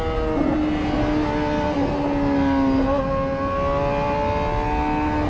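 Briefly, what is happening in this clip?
2008 Honda CBR600RR's inline-four engine running hard at high, fairly steady revs under way on a racetrack.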